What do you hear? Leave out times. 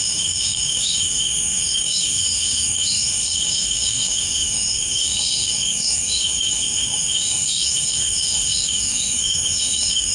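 Night insect chorus of crickets and other insects: steady high-pitched ringing.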